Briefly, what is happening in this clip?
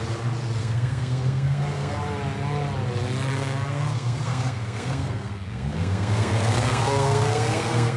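Several figure-8 derby cars' engines running hard on a dirt track, their pitch climbing and dropping again and again as the cars accelerate and back off through the turns.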